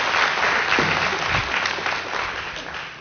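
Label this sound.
applause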